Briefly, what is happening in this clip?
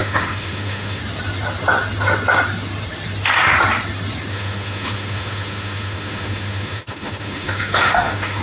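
Small spice jars and a spoon clinking and knocking against each other a handful of times.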